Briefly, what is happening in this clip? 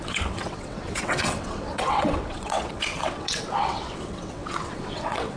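People eating chicken and rice with their hands: irregular chewing and mouth smacks mixed with small clicks of fingers against china plates.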